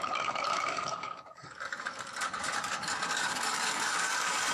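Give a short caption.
Toy tractors rattling and clicking over a rough concrete floor.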